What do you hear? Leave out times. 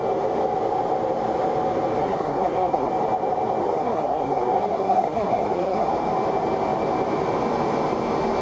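Steady cockpit noise of an F/A-18 in flight: a continuous drone of the engines and rushing air with a humming whine.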